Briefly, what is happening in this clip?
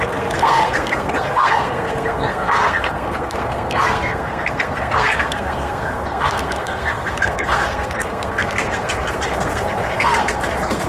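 Waterfowl calling.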